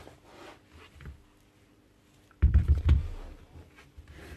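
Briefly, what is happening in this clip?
Handling noises from tools and drill parts on a concrete floor.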